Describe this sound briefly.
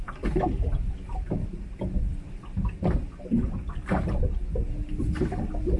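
Irregular knocks and taps in a small inflatable PVC fishing boat, over a steady low rumble.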